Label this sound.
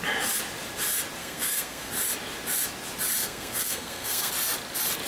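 pencil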